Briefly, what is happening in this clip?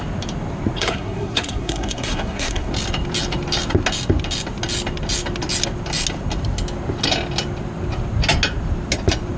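Hand ratchet wrench clicking in quick, evenly spaced strokes, in runs with short pauses, as bolts on a steel antenna mount are tightened.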